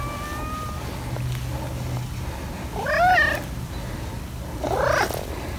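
Brown tabby cat meowing twice at close range: a short arched meow about two and a half seconds in and a second, rising meow near the end.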